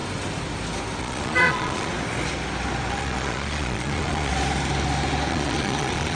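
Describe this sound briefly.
Steady low mechanical hum at a petrol pump while fuel is dispensed into a car.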